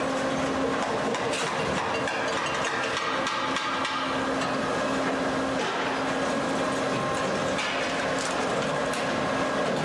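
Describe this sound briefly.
Catalytic converter guillotine running: a loud, steady machine hum with repeated metallic clanks and clatter as converter shells are chopped and handled in its steel tray.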